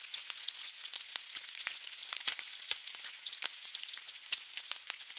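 Food frying in hot oil: a steady sizzle with many scattered crackling pops.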